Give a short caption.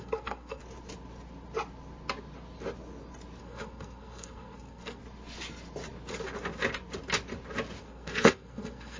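Scattered clicks, taps and rubbing from hands handling a Zenith Trans-Oceanic radio's cabinet, trying to work its front off while something still holds it.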